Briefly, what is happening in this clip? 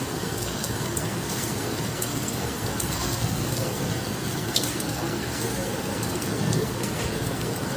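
Steady rain falling, a constant hiss with scattered sharp ticks of drops striking nearby surfaces.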